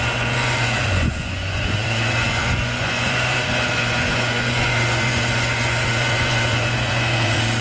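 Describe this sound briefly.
Handheld abrasive disc cutter grinding into a steel rail during rail destressing work, running steadily with a high, even drone.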